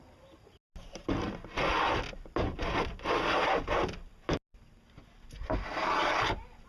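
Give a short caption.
Wood rubbing and scraping in a series of long strokes, with scattered sharp knocks.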